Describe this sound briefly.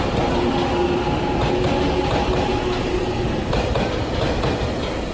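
JR Shikoku 8000 series electric express train pulling out past the platform, its wheels clacking over rail joints in regular pairs of clicks over a steady rumble.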